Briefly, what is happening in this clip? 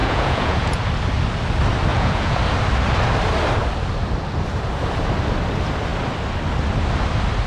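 Small surf waves washing onto a sandy shore.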